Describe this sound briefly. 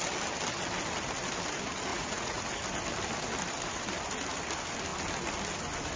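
Steady rain falling, a continuous hiss of drops, with a few low rumbles of thunder underneath.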